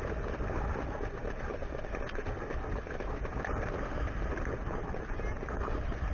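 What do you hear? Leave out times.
Wind rushing over the microphone of a camera on a trotting sulky, with the rumble of the horse and sulky wheels on the dirt track, growing louder as the trotter picks up speed.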